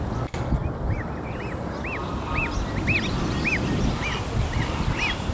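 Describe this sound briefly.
Goslings of domestic geese peeping.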